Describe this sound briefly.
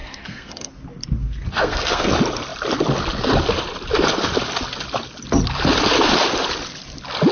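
Hooked redfish thrashing and splashing at the water's surface while being reeled in.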